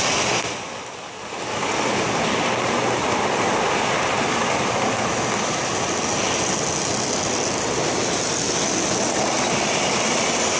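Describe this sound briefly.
O gauge model trains running on the layout's track: a steady noise of wheels rolling on rails.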